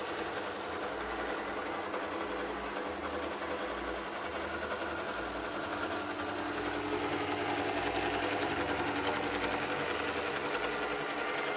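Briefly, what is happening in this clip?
Einhell BT-BD 801 E bench drill press running with no load: a steady electric-motor hum with the belt drive and spindle turning.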